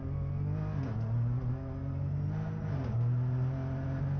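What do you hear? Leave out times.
Opel Corsa Rally4's turbocharged three-cylinder engine heard from inside the cabin, pulling hard with its pitch rising and falling through the gears.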